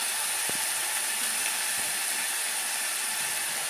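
Chopped onion, green chilli and tomato frying in oil in an open pressure cooker: a steady sizzling hiss, with one light knock just under a second in.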